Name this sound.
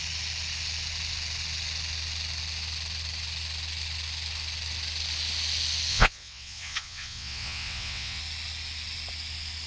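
rattlesnake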